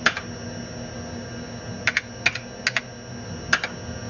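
Keys struck on a Compaq Portable computer's keyboard: about seven separate clicks, one near the start and a quicker run in the second half, as a DOS command is typed and entered. A steady low hum and a faint high whine sit underneath.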